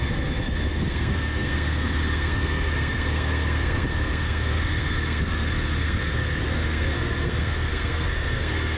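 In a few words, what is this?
vehicle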